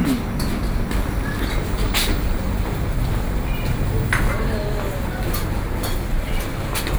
Wang Yi Ma Nong, Shanghai - in the old alley
Walking through in the old alley inside, Walking in the narrow old residential shuttle, Binaural recording, Zoom H6+ Soundman OKM II